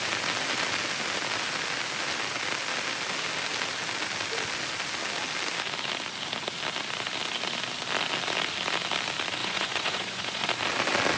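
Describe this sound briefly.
Heavy rain.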